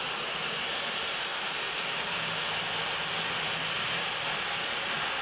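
Large stadium crowd making a steady roar of many voices.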